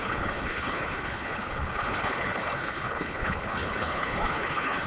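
River whitewater rushing steadily around an inflatable raft as it crosses a rapid, with a few faint knocks.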